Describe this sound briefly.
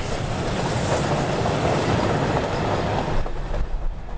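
Polish TKt48 steam tank locomotive and its passenger coaches going past close by and pulling away.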